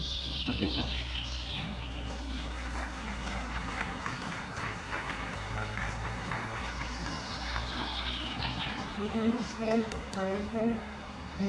Sudeikiai, Lithuania, poetry reading, birds
the churchyard. international poetry festival.
Utena district municipality, Lithuania